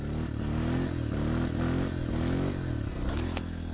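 Honda CRF125 dirt bike's single-cylinder four-stroke engine revving in repeated rising pulses, about two a second, as the throttle is worked through a wheelie. Two sharp clacks come near the end.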